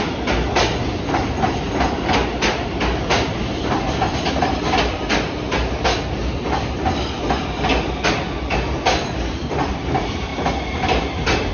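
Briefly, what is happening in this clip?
Subway train running on the tracks.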